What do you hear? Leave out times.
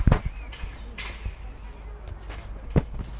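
Outdoor ambience with a steady low rumble and faint distant voices.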